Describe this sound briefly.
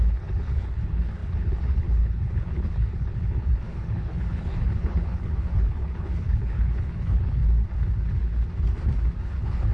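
Wind buffeting a bicycle-mounted action camera's microphone while riding, a steady fluttering rumble over the hiss of the rolling tyres.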